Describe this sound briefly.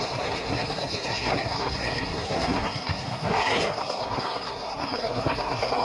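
Passenger train running at speed, heard from an open coach door: a steady rumble and rattle of wheels on the track.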